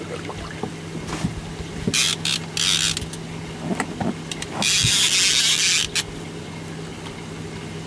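A spinning fishing reel being cranked as a hooked fish is reeled toward the boat, over a steady low hum. There are several short hissing bursts, the longest from about four and a half to six seconds in.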